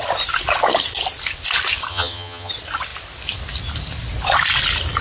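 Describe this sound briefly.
Bare feet squelching and sloshing through soft mud and shallow muddy water, with irregular small splashes and sucking sounds as each foot is pulled out.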